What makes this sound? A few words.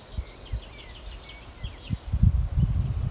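wind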